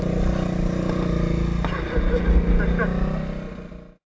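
Kawasaki KX250F single-cylinder four-stroke dirt bike engine running steadily at low revs, heard close up, fading away near the end.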